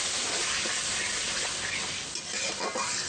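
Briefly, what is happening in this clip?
Hot oil with green chillies frying in a metal kadai, with a spatula stirring and scraping.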